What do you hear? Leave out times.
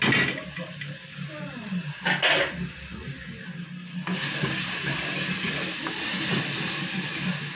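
Wooden spoon stirring and scraping in a small aluminium saucepan on a gas stove, with several sharp clinks and knocks of cookware.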